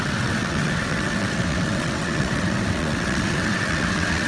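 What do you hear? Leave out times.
Masterwood 15/38 K CNC router's spindle cutting a wood panel, a loud, steady machining noise with a high band and a low hum that hold even throughout.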